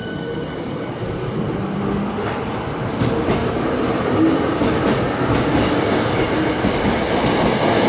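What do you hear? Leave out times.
Hankyu electric train at a station.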